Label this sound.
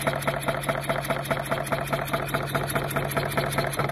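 air engine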